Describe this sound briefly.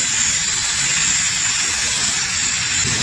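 LPG gas welding torch burning with a steady loud hiss, its flame on an aluminium motorcycle cylinder head as filler rod is melted into the repair.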